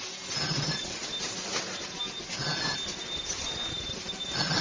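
Automatic KN95 mask-making machine running, with a noisy mechanical burst repeating about every two seconds over a steady high whine.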